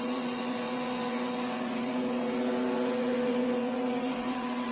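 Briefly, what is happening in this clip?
Roborock S55 robot vacuum running, a steady whirring hum with a few held tones, growing a little louder and softer over time.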